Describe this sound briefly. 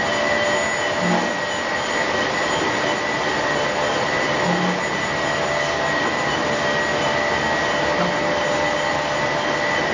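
Steady machinery noise of a running chemical plant, motors and pumps, with a constant high whine over a dense hiss.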